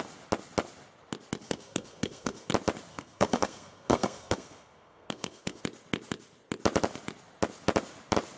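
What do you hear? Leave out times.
A 100-shot, 1-inch firework cake firing shot after shot.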